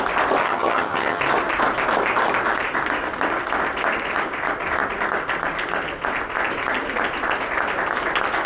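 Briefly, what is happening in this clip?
A roomful of people applauding.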